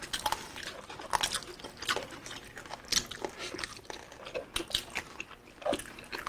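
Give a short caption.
Close-up crunching and chewing of crispy deep-fried pork belly (bagnet), with dense, irregular crackling bites and wet chewing throughout.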